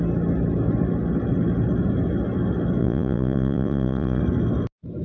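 Road and engine noise inside a moving car's cabin: a steady rumble with a low hum. About four and a half seconds in it cuts out completely for a moment and comes back quieter.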